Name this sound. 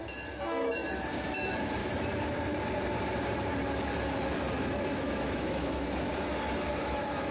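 freight train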